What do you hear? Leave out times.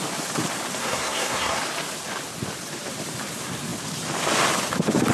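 Wind rushing over the microphone of a camera carried by a moving skier, with the hiss and scrape of skis on packed snow.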